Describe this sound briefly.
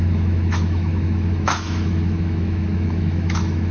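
Honour-guard rifle drill: a run of sharp clacks and knocks as rifles are handled and slapped in gloved hands.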